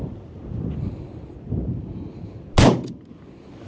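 A single 12-gauge shotgun shot about three seconds in, firing a 3½-inch number 4 birdshot shell, with a short fading tail after the blast.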